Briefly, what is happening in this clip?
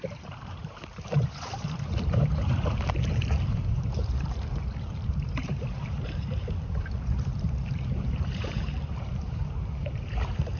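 Choppy lake water splashing and slapping against a touring kayak's hull as it moves through wind-driven waves.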